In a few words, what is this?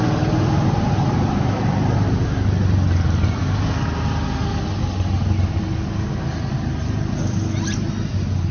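vehicle engine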